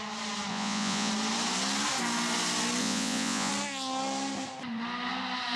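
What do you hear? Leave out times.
Honda Civic rally car's engine revving hard near the limit, its pitch climbing through each gear and dropping at each shift as the car is driven flat out. The sound jumps abruptly several times as one pass gives way to the next.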